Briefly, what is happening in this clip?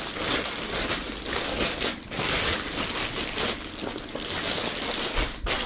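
Clear plastic film bag crinkling and rustling continuously as hands pull a folded, deflated inflatable doll out of it, with a few brief pauses.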